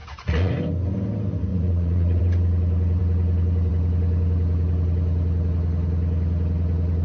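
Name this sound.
car engine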